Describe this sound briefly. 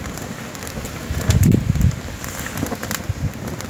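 Fuel poured on an anthill burning: the flames flare up in low whooshes several times, with light crackling in between.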